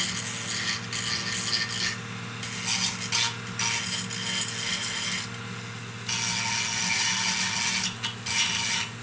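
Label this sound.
rotary tool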